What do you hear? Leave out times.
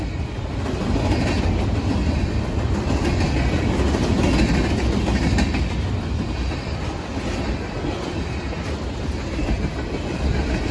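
Diesel freight train sounding its multi-tone horn in long blasts as it approaches.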